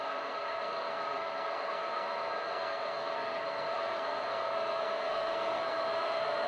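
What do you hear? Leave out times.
ESU's free Class 66 DCC sound file playing through an OO-gauge model locomotive's speaker: a diesel engine running with a steady, even beat and a steady tone over it, getting gradually louder as the model approaches.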